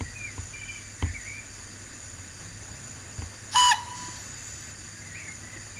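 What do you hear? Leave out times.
Sound-fitted OO gauge model steam tank locomotive.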